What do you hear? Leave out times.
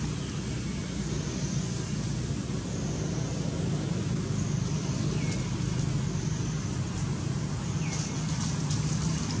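Steady low background rumble outdoors.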